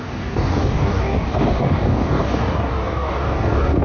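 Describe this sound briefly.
Rushing wind noise on the microphone of a moving two-wheeler, with the vehicle's engine and road noise underneath.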